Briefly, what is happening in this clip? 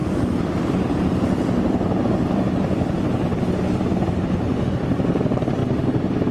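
A formation of military helicopters flying low overhead, their rotors beating steadily in a loud, continuous chop.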